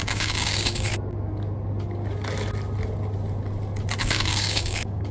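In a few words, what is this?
plastic bag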